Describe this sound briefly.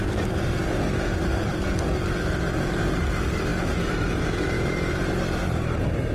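Honda quad bike's single-cylinder four-stroke engine running at a steady cruising speed under way on a dirt track.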